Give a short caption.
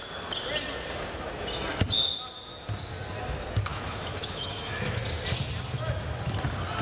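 Live basketball play in a large hall: the ball bouncing on the hardwood floor, and players and spectators calling out.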